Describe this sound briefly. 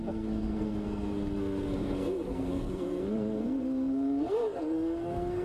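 Kawasaki Ninja ZX-6R 636 inline-four engine running steadily under way, its pitch stepping down a few times and rising and falling briefly several times as the throttle is blipped.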